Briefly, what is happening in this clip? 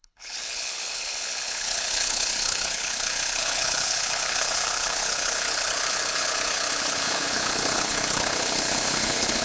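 Festool Carvex jigsaw with an acrylic-cutting blade sawing through a hard-coated acrylic sheet.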